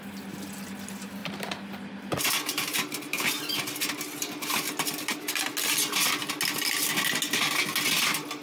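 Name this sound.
electric motor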